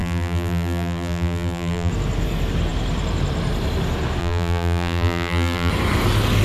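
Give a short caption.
City road traffic: motorcycles and cars passing, a steady low rumble that swells several times as vehicles go by.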